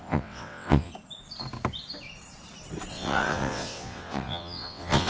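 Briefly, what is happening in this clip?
Hollow knocks and scraping of a plastic kayak hull being shifted across a concrete pontoon, with several sharp knocks.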